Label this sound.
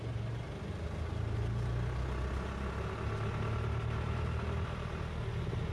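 vehicle engine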